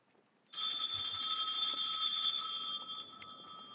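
A small altar bell struck once, its high ringing tones holding for about two seconds and then dying away.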